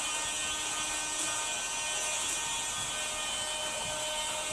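Steady electrical hum and hiss with faint thin whining tones, unchanging throughout.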